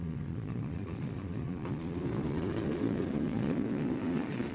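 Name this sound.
passenger train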